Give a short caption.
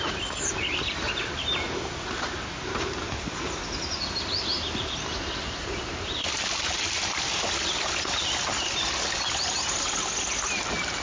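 Forest ambience: birds calling in short chirping series and trills over a steady background hiss, with scattered footsteps of hikers walking the trail.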